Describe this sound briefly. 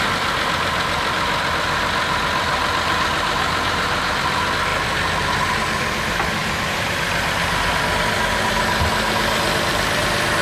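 Boat's inboard diesel engine idling steadily just after a cold start, heard close up at the open engine hatch.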